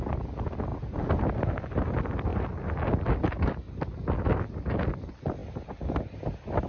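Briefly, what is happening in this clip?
Wind buffeting the microphone in uneven gusts, over the continuous wash of heavy surf breaking.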